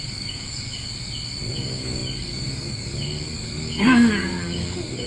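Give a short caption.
Crickets and other night insects.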